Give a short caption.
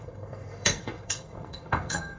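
Spoon and small bowl clinking against the rim of a stainless steel cooking pot as seasoning is tipped and tapped in.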